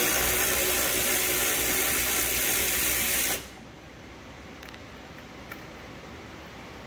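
Cordless electric ratchet spinning a socket on a 7 mm panel bolt, taking it out: a steady motor whir for about three and a half seconds that stops abruptly.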